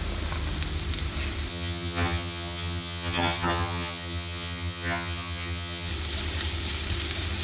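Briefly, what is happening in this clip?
Shallots and curry leaves sizzling steadily as they fry in coconut oil in a nonstick pan.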